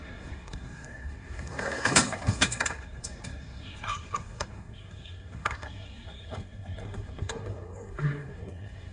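Plastic and foam wrapping on a flat-screen TV rustling and crinkling as the set is handled. The crinkling is loudest in a burst about one and a half seconds in, with scattered crackles later.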